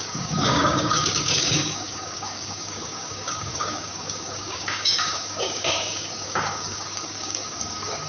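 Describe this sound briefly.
Wooden spatula knocking and scraping against an aluminium pan of sautéing chopped onions, over a faint steady sizzle. Scattered single knocks.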